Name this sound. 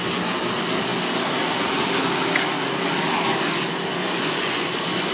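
drone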